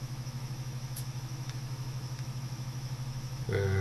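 Steady low electrical hum with a faint hiss; a man starts speaking just before the end.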